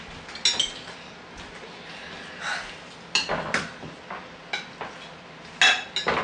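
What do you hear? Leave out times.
Metal forks clinking and scraping against ceramic plates during a meal, in irregular sharp clicks with a few louder clinks.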